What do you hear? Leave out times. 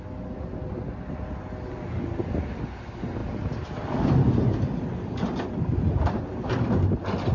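A Hitachi 670LC hydraulic excavator working: its diesel engine rumbles steadily.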